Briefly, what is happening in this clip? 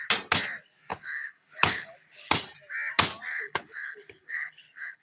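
Heavy cleaver chopping into a skinned cattle head on a wooden block.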